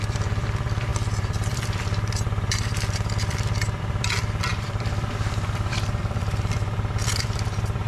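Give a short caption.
A metal spatula scraping and clinking against a metal wok as a pile of crabs and shrimp is stirred, the shells clattering in many short sharp clicks. Under it runs a steady low engine hum.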